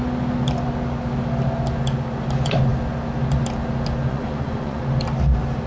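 Computer mouse buttons clicking: about a dozen light, sharp clicks at irregular intervals, including a quick run of three near the middle. A low thump about five and a half seconds in is the loudest sound, and a faint steady hum runs underneath.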